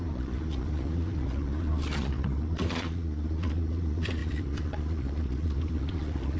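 Small outboard motor on a Gheenoe skiff running at low speed, a steady low hum. Over it come a few sharp rustles of mangrove branches and leaves brushing past the boat, the loudest about two and a half seconds in.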